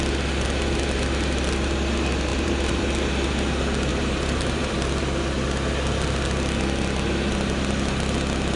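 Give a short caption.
L-13 Vivat motor glider's piston engine and propeller running steadily, a constant low drone heard from inside the cockpit.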